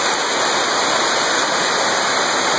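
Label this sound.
stream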